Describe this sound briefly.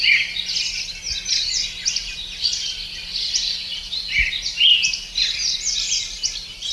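A chorus of many birds chirping and singing at once, with short overlapping calls throughout.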